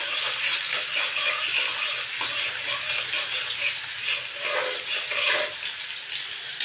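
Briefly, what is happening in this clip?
Chopped onions sizzling as they fry in hot oil in a large kadai, with a metal spatula stirring them and scraping the pan a few times.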